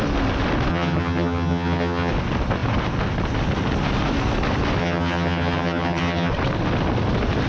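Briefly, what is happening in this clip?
Motorcycle engine accelerating.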